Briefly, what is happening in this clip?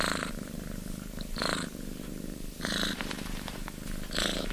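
Domestic cat purring steadily.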